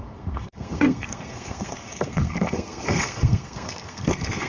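A kayak paddle stroking through the water, with irregular splashes and thumps as the blades dip in and pull.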